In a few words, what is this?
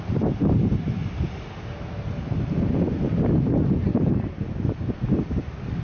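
ship engine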